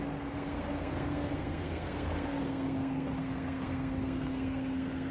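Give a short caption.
Roadside traffic: a steady engine drone over a low rumble.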